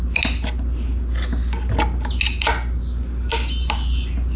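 Flathead screwdriver and pliers prying at the metal collar ring on an outboard lower unit's water pump drive shaft: scattered sharp metallic clicks and ticks with faint scraping in between, over a steady low hum.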